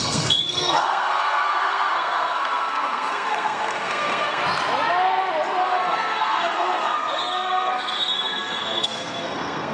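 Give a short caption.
A basketball bouncing on a wooden gym floor, among players and spectators talking and calling out, all echoing in a large hall.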